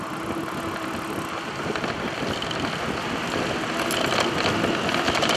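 Steady rush of wind and road noise heard from a moving bicycle, with traffic engines in the background and a few faint clicks about four and a half seconds in.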